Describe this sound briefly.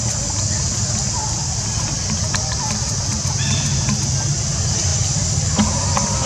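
Tree-canopy ambience: a steady high insect drone.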